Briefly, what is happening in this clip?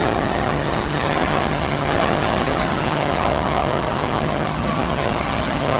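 Airbus airliner's jet engines on landing approach passing close by.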